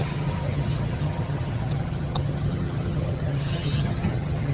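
Steady low rumble of street traffic, with a single brief click about halfway through.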